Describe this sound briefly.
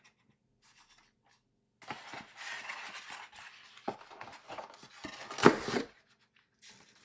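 Cardboard packaging being handled: rustling and scraping of the cardboard box and pulp tray as the accessory box is opened.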